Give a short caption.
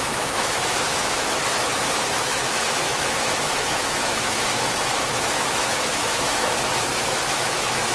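Artificial waterfall: a narrow stream of water pouring from a ledge and splashing into a shallow pool, a steady, unbroken rush of water.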